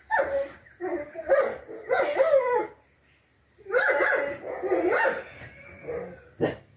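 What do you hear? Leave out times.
An animal calling over and over.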